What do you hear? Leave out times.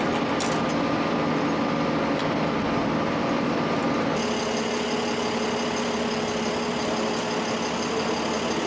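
Idling truck engines running steadily with street background noise, in several short takes that change abruptly in level.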